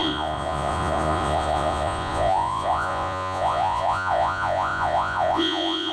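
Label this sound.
ambulance siren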